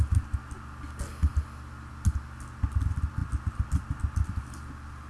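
Typing on a computer keyboard: an uneven run of keystrokes, a few scattered at first and then a quicker burst in the second half.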